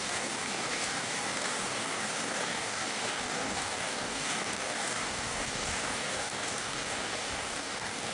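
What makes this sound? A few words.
rain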